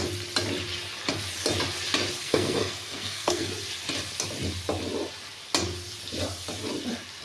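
Sliced onions and green chillies sizzling in hot oil in a kadhai, stirred with a steel spatula that scrapes and taps against the pan over and over. A steady low hum runs underneath.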